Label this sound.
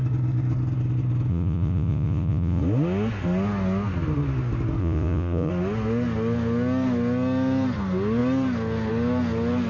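snowmobile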